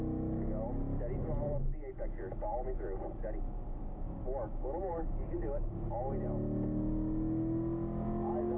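A Corvette's V8, heard from inside the cabin, pulling under throttle in fourth gear. Its pitch climbs steadily over the last few seconds as the revs rise toward 6,000 rpm.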